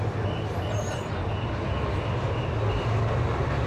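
Steady location background noise: a low hum under an even hiss, with no clear single event.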